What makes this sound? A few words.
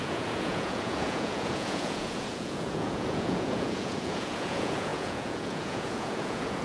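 sea waves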